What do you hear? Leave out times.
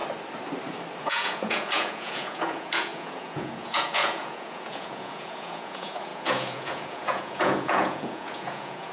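Amplified clacks, taps and short scrapes of small objects being picked up and set down on a wooden table, coming irregularly.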